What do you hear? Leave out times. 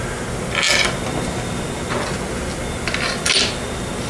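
Short metal knocks and clinks at irregular spacing as Ford 3G alternator parts are fitted together and lined up.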